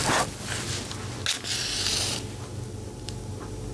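A short breath blowing out a candle flame, then about a second and a half later a safety match struck, a sharp scrape followed by a brief fizzing hiss as the match head flares.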